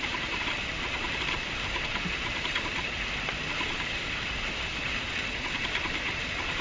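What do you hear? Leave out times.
A Bengal cat licking a puppy's fur: faint soft ticks over a steady hiss.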